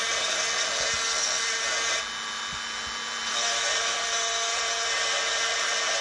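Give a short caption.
Rotary tool on a flexible shaft running with a steady high whine.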